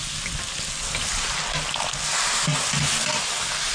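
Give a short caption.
Food frying and sizzling in a cooking pan while it is stirred, with short knocks and scrapes of the stirring spoon against the pan.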